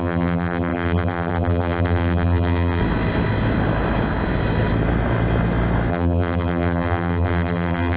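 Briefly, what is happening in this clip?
A radio-controlled model airplane's motor and propeller, heard from a camera on board: a steady whine that steps up and down in pitch as the throttle changes, over heavy wind rush.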